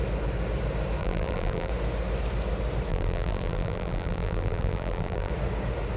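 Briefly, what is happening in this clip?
Container ship's engine running with a steady low drone as the ship passes close by.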